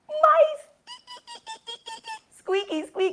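A woman imitating mice with her voice: a short exclamation, then a quick run of about eight high, even squeaks, followed by more squeaky, pitch-bending voice sounds near the end.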